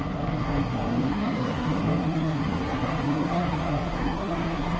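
Massey Ferguson 7624 tractor's 7.4-litre AGCO Power diesel, heard from inside the cab, speeding up steadily as the throttle is raised with the 1000 PTO engaged, its pitch climbing slowly as the PTO comes up toward 1000 rpm.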